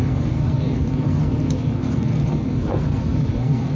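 Steady low mechanical hum, even in level throughout.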